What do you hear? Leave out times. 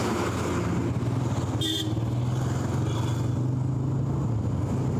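Road traffic heard from a moving vehicle: a steady low rumble of engine and road noise.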